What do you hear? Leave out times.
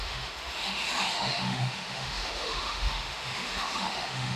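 Lego City 60337 express passenger train running at full speed around a plastic track on a wooden tabletop: a steady whirring rattle over a low rumble carried by the table.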